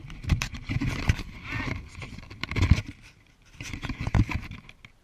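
GoPro action camera being handled and moved about: a run of knocks, clicks and rubbing on its housing. The noise dies away about five seconds in.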